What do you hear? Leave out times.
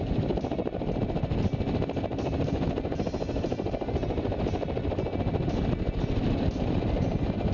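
Robinson helicopter's engine and rotor running steadily at close range as the helicopter lifts off the airport ramp.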